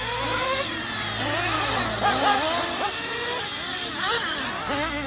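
Several radio-controlled off-road cars racing on a dirt track, their motors whining up and down in pitch as they speed up and slow for the jumps and corners, overlapping one another.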